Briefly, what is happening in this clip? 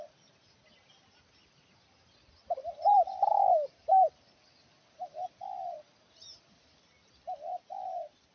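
Spotted dove (tekukur) cooing.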